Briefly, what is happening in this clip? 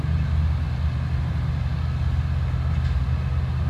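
A tractor engine idling with a steady low hum. A faint repeated high beep comes and goes in short runs, and a few sharp clicks sound over it.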